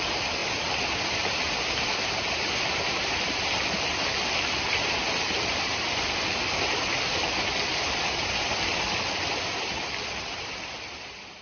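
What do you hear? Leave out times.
Rain-swollen, muddy river rushing through a rocky gorge: a loud, steady rush of water.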